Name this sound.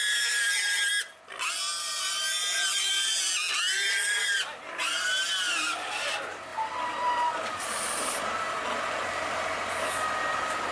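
pig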